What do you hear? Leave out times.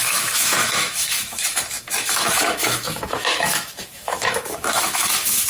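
Paper money and a paper envelope rustling and rubbing as they are handled, with scattered light clicks and taps.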